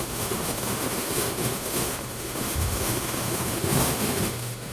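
Crumpled blue and white tissue wrapping paper crinkling and rustling as hands pull it out of a pipe box.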